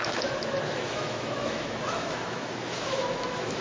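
Steady background noise of distant street traffic coming in through broken windows, with a few soft knocks and rustles right at the start.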